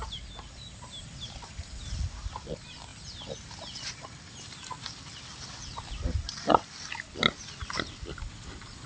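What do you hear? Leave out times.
Native pigs, a sow and her piglets, grunting in short scattered calls as they graze in the grass.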